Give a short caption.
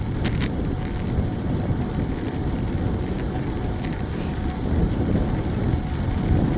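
Wind buffeting the microphone of a bicycle-mounted camera together with tyre and road rumble while riding, the rush growing a little as the bike picks up speed.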